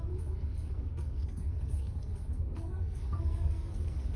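A car's engine and road noise heard from inside the cabin as it rolls along: a steady low rumble.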